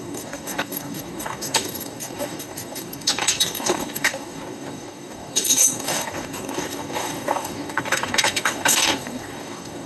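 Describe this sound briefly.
Steel combination wrenches clinking and knocking irregularly against the strut rod bolt and nut of a 1965 Corvair's rear suspension as they are worked loose, one wrench hooked onto the other for leverage.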